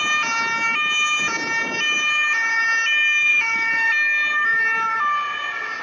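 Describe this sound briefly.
Several French emergency-vehicle two-tone sirens sounding at once over road traffic, the alternating high-low notes overlapping.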